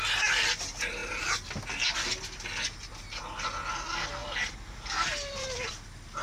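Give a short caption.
Puppies squabbling over a food bowl.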